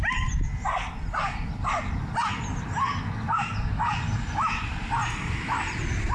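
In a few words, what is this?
dog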